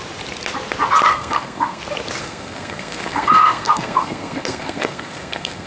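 Short animal calls, twice about two seconds apart, among scattered sharp clicks and knocks; the sound stops abruptly near the end.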